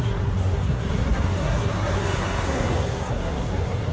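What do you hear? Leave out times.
Street traffic noise.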